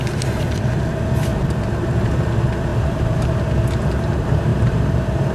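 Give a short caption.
Steady low rumble of a car's engine and tyres heard inside the cabin while driving on a freeway in slow traffic.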